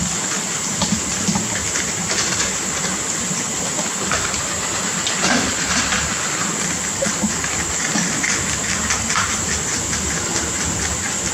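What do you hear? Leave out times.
Two rabbits nibbling and chewing sweet basil leaves: faint, scattered crunching clicks and leaf rustles.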